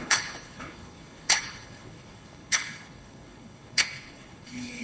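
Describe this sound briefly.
Slow, evenly spaced ticking.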